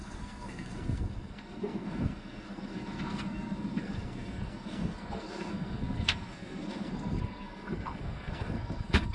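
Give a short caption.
Outboard motor running steadily with a low hum, under wind rumble on the microphone.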